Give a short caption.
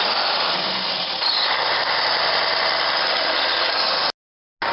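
Caterpillar C15 diesel engine of a 2002 Peterbilt 379 idling steadily, heard up close at the open engine bay.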